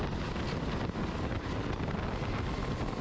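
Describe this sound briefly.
Go-kart engine running hard at racing speed, its note wavering up and down through the corners, under heavy wind noise on the onboard camera's microphone.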